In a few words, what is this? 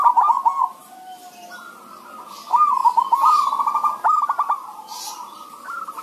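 zebra dove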